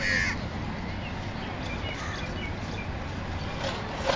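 A crow gives one harsh caw just after the start, over a steady low rumble of outdoor background noise.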